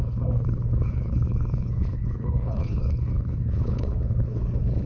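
Orange tabby cat purring steadily while being stroked under the chin. The purr swells and eases in repeated breath cycles.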